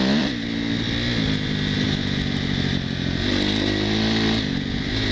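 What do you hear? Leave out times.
Off-road motorcycle engine running as the bike is ridden, revving up and easing off.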